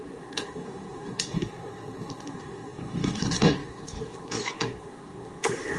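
Small clicks and knocks of spade connectors being pushed onto a switch's terminals and a plywood panel being handled, with one sharp knock a little past halfway. Near the end a drawn-out pitched sound starts whose pitch bends up and down.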